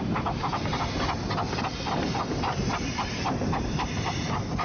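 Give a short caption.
A miniature 15-inch gauge steam train running.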